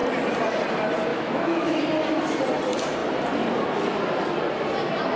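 Many people talking at once in a large indoor hall, a steady echoing hubbub of voices with no single voice standing out.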